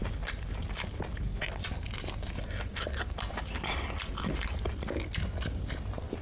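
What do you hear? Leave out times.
Close-miked eating sounds: a person chewing rice with curry, greens and raw vegetables eaten by hand, a run of many short wet clicks and crunches. A low steady hum sits underneath.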